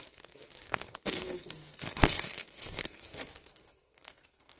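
Plastic bag crinkling and rustling as it is handled up close. The rustling comes about a second in, is loudest around two seconds in, and thins out to a few faint rustles after three and a half seconds.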